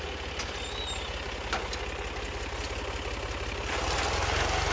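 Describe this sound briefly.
Al Ghazi 65 hp tractor's diesel engine running steadily under load as it drives a front-mounted wheat reaper through standing wheat.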